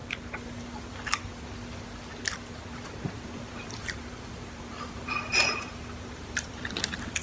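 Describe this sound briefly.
Close-miked chewing of a cheeseburger and chicken sandwich.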